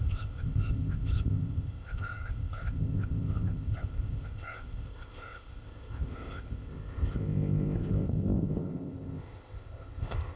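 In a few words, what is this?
goose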